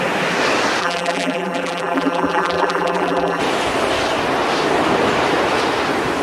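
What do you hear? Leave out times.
Ocean surf: a steady rushing of waves that swells gently and never breaks off.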